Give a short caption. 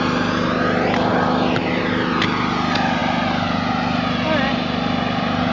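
A steady engine drone passing by.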